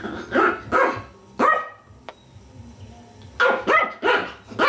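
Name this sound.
dog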